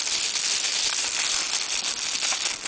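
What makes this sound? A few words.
plastic sheet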